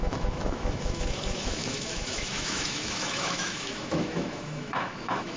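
Water running from a tap into a commercial kitchen sink, followed near the end by a few light clinks of utensils or dishes.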